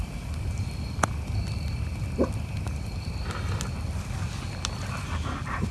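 Wood campfire burning with a low rumble and a few sharp pops. Toward the end, a dog's short snuffling breaths close by.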